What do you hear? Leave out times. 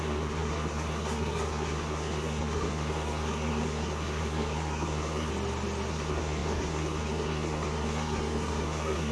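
Tal pitha batter balls deep-frying in mustard oil, a steady even sizzle, under a steady low hum that is the loudest part of the sound.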